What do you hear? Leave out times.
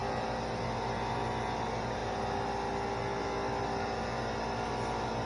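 LVLP gravity-feed spray gun hissing air as it sprays clear coat at 33 PSI, over a steady motor hum. The sound holds even, with no breaks.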